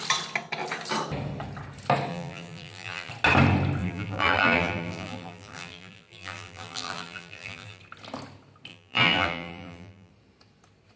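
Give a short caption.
Rusty metal blower housing parts and fan clattering against one another in a plastic basin of liquid as they are moved by hand, with sloshing and splashing.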